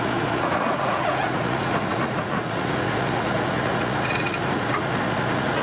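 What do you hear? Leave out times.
Al-Jon Model 400 logger/baler running steadily as its hydraulic cylinder pushes the ram across the baling chamber, with scattered metallic clicks and knocks.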